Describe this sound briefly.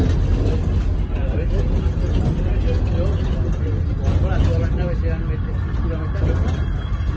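Funicular car running down its inclined track, a steady low rumble, with passengers talking over it.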